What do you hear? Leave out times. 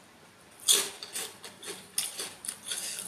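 Spoons clinking and scraping against a ceramic soup bowl and plate, in scattered clusters of light clicks, with close-miked chewing in between.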